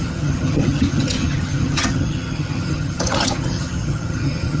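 Chunks of raw pumpkin dropped by hand into a pot of water with chickpeas: a few soft splashes and plops, spaced irregularly, over a low steady hum.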